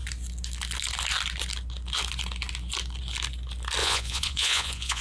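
Rustling and crinkling of Panini Phoenix football cards and their pack being handled, in a string of short scratchy bursts; the loudest comes about four and a half seconds in.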